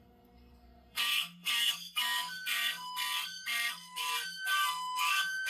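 Fire alarm system's notification horns start sounding about a second in, a loud, evenly pulsed alarm at about two pulses a second. The system has gone into alarm because a smoke detector was tripped with a test magnet.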